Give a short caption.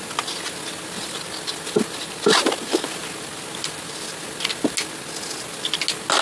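Promarker alcohol markers being handled and used on a sketchbook page: scattered sharp clicks and taps.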